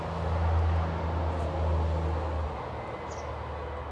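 Outdoor background noise with a low, steady rumble that eases off about two and a half seconds in.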